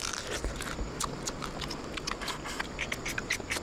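Cooked crab being eaten up close: shell crunching and chewing with wet mouth clicks and smacks, a quick, irregular run of crisp clicks.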